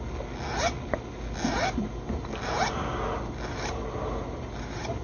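Short, scratchy scrapes and clicks of a small hobby tool cutting and working a tiny plastic model part on a cutting mat, about six of them at irregular intervals.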